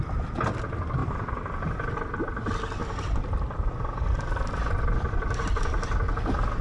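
Motorboat engine running steadily, a steady whine over a low rumble, with a single sharp knock less than half a second in.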